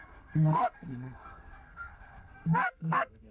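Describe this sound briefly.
A hunter's reed waterfowl call blown to circling ducks in short, evenly paced honking notes.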